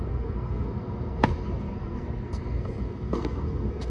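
Tennis balls struck by racquets and bouncing on a hard court in a soft mini-tennis rally: one sharp pop about one and a half seconds in, then three softer hits and bounces close together near the end, over a steady background hum.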